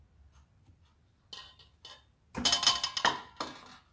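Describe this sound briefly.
A metal wire cooling rack on a plate being set down on a granite counter: a couple of light clinks.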